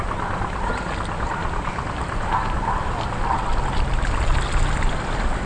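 Sea water lapping and splashing over a steady low rumble, with a few short faint calls about halfway through.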